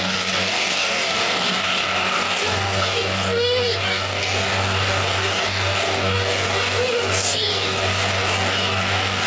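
Countertop blender running steadily at speed, whirling liquid egg whites and yolks into an omelette mixture: an even motor hum under a whirring rush of liquid.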